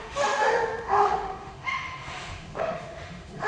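Golden retriever crying out as it is held for mating, about five short, pitched cries in quick succession, each under a second.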